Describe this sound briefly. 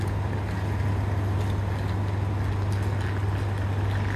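Yufuin no Mori diesel railcar standing at the platform with its engine idling.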